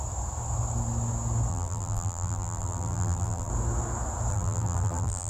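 Insects chirring in one steady, high, thin tone, which steps up slightly in pitch near the end, over a low rumble.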